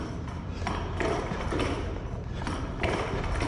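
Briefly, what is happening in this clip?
Loaded barbell with bumper plates clinking and rattling on the sleeves during squat reps.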